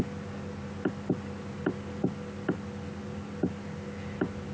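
Computer mouse clicks, about nine short clicks at irregular spacing, some in quick pairs, over a steady low electrical hum.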